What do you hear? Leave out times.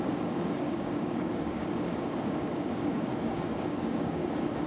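Steady cabin noise in a Boeing 737 cockpit in flight: a constant rush of airflow and air conditioning with a low hum, unchanging throughout.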